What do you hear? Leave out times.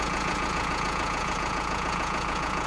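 Zetor Forterra 150 HD tractor's diesel engine running steadily at an even speed, heard close up beside and beneath the tractor.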